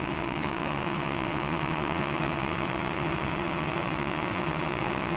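Bucket truck's engine idling steadily, a constant low hum with no change in pitch while the hydraulic platform is worked.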